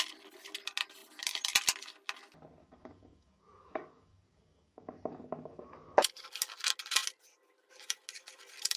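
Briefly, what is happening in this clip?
Small irregular metallic clicks, ticks and scrapes as a soldering iron tip and fingers work at an earbud's tiny metal-cased lithium button battery, desoldering it from its tabs, over a faint steady hum.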